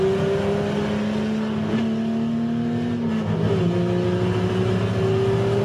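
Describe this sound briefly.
A race car's engine heard from inside its cabin during a racing lap.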